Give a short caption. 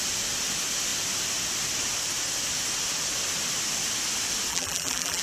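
Steady, loud rush of a large waterfall, heard from inside the misty tunnel that runs underneath it.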